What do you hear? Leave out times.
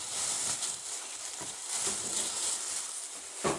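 Thin plastic shopping bag rustling and crinkling as it is handled and rummaged through.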